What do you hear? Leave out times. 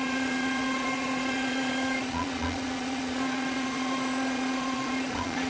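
CNC vertical machining center milling an aluminum part.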